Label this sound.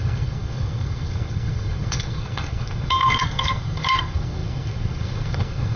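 clicks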